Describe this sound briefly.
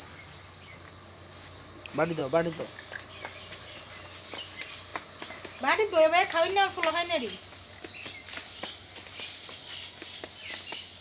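Steady, shrill chorus of crickets running without a break.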